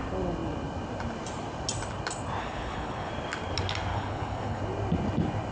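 Scattered light clicks and taps of cups and a glass being handled and set down on a wooden camp table, with two sharper knocks about five seconds in.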